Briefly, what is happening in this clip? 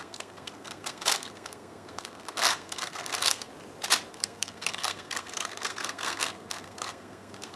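The plastic layers of a 5x5x5 V-Cube clicking and clacking as they are turned by hand, in quick runs of turns with short pauses between them.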